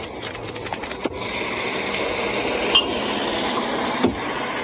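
Typewriter keys clattering in quick succession, several strokes a second, for about the first second, then stopping. A steady hiss remains, with two single clicks later on.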